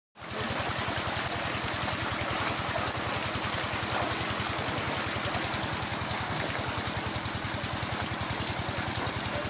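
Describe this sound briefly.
Water churning and splashing in a concrete tank crowded with hybrid magur catfish thrashing at the surface, over the steady hum of an engine running.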